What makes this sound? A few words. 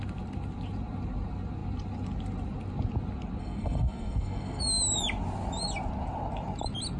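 otter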